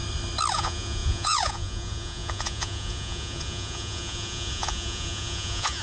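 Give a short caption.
Small sharp clicks and knocks as the RC truck's spur and pinion gears are handled by hand.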